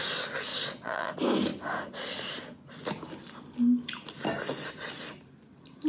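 Close-up eating sounds of a person chewing and slurping food, mixed with sharp breaths and sniffs, in irregular bursts. A short hum comes about four seconds in.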